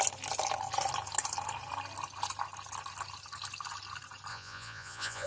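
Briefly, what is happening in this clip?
Chilled water poured in a steady stream into a jar of strained melon-seed paste and ice, splashing and frothing.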